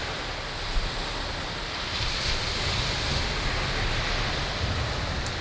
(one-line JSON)
{"title": "Baishawan Beach, New Taipei City - Sound of the waves", "date": "2016-04-17 07:03:00", "description": "at the seaside, Sound of the waves", "latitude": "25.28", "longitude": "121.52", "timezone": "Asia/Taipei"}